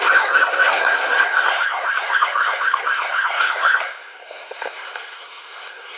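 Emergency vehicle siren sounding a fast yelp, rapid rising-and-falling sweeps about three or four a second, which cuts off about three and a half seconds in.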